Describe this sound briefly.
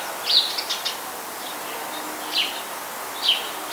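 Birds chirping.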